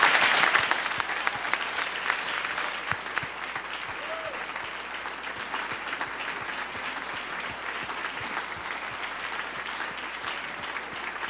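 Audience applauding, loudest at the start and settling after a second or two into steadier, quieter clapping.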